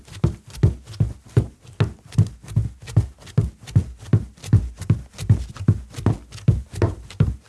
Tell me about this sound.
Footsteps Running On Wooden Floor Fast Pace
Sneakers, Woman, Wooden, Fabric, fast-pace, Foley, Hard-Floor, Trousers, Shoes, fast-speed, Staggering, Man, Wood, Asphalt, High-Heels, Boots, Walk, Clothing, Trainers, Quiet, Running, Hardwood-Floor, Footsteps, Heels, Concrete, Floor, Wooden-Floor, Walking